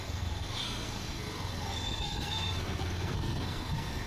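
Honda Hornet motorcycle engine running with a steady low drone as the rider moves off, amid street noise. A brief faint high tone sounds about two seconds in.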